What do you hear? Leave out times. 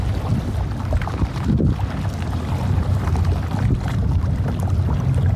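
Steady low rumble of a motorboat idling slowly in shallow water.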